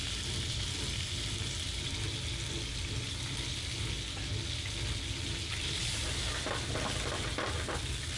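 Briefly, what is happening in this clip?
Bacon and sausage slices sizzling steadily in a nonstick frying pan on a gas range, over a constant low rumble.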